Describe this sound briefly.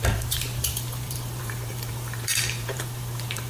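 Metal spoon clinking against a glass bowl of butter sauce.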